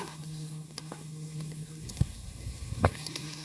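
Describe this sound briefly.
Meat skewers sizzling over burning pine-cone coals in a charcoal mangal.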